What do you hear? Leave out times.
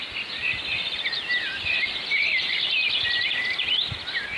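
Several songbirds singing at once: a dense chorus of overlapping high chirps and trills with no break.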